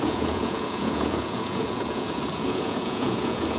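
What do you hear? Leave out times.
Homemade chain-driven 55-gallon-drum cement mixer, powered by a treadmill motor, running with a steady, rough mechanical rattle and whir as the drum turns.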